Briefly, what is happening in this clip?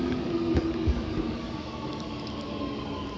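Seibu 6000 series electric train's Hitachi GTO-thyristor inverter and traction motors whining under way, over the rumble of the car, with several pitched tones gliding slowly downward.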